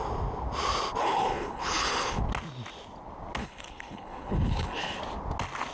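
An axe chopping at a tree trunk: several sharp hits spaced a second or two apart, after a run of heavy, breathy puffs.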